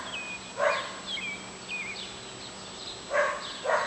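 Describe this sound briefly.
A dog barking in short pairs of barks, several times over.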